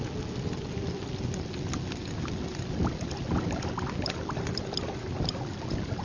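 Café ambience: a steady low background rumble with scattered light clinks of cups and dishes.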